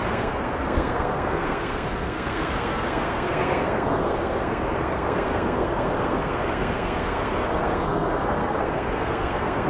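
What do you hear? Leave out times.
Steady rush of water pouring through a small dam's sluice gates.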